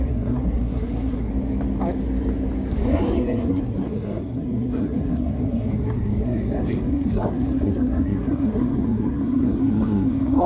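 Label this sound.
car engine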